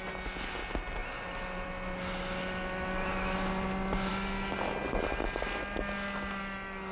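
Brushless electric motor and cut-down, higher-pitch propeller of a FlyCat RC plane humming steadily as it flies fast, growing louder toward the middle as it passes nearer. A few sharp clicks about five seconds in.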